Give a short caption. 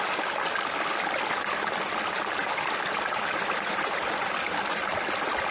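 Small spring creek trickling and splashing steadily over rocks in a thin cascade.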